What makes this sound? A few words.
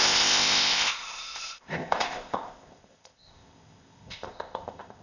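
impact wrench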